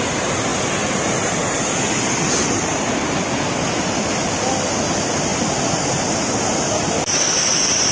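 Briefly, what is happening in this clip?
Steady rush of water from a mountain waterfall and its stream.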